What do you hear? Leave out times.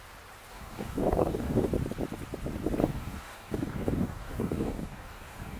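Wind buffeting the camera's microphone in gusts, a low rumbling rush that swells and falls several times.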